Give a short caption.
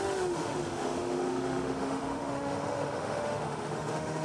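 Car engine running at high revs.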